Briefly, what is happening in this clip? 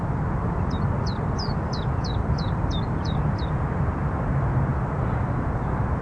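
Steady outdoor background noise with a small songbird calling.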